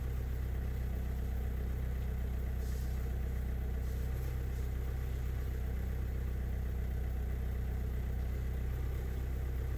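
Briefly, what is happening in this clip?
Heavy diesel engine idling steadily.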